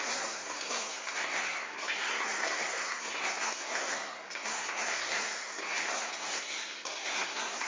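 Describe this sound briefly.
Hands clapping, a dense patter that swells and eases in repeated surges.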